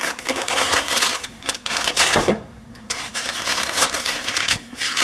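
Brown kraft paper bag crinkling and rustling as it is handled and lifted out of a cardboard box, with a soft knock and a brief lull about halfway through.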